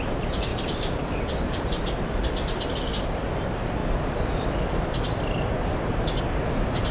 Recorded with an AT BP4025 into a Tascam DR-680.
BixPower MP100 used as an external battery.
Lilyvale NSW, Australia